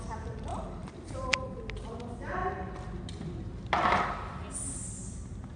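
Indistinct voices talking in a large hall, with a single sharp tap about one and a half seconds in and a short louder noise a little past the middle.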